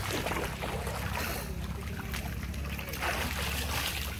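Shallow floodwater sloshing and trickling around a man's legs as he wades with a wet cast net, over a steady low rumble.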